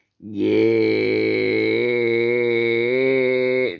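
A man's voice holding one long, low vocal sound on a nearly steady pitch, a drawn-out vowel lasting about three and a half seconds, starting about half a second in after a short silence.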